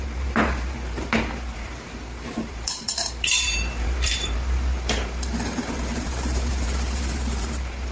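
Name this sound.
knife chopping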